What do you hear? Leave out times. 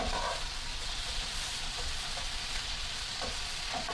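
Sliced onions and bell peppers sizzling in chicken drippings in a frying pan over medium-high heat, with a steady hiss.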